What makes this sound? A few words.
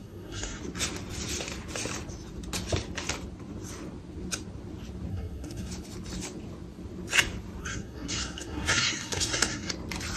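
baking paper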